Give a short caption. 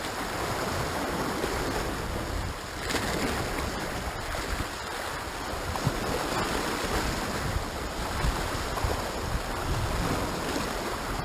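Sea surf washing and churning against rocks at the water's edge, a steady rushing wash with some wind rumble on the microphone.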